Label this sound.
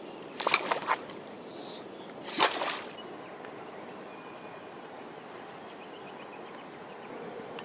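water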